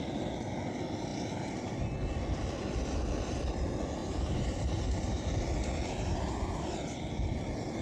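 Wind buffeting the microphone: a steady low rumble that grows heavier about one and a half seconds in.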